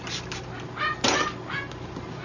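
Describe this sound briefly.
A cat giving short, strained cries while restrained and handled.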